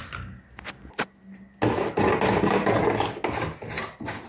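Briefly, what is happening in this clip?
Plastic spray bottle and jerry can handled on a countertop: a few light knocks and clicks.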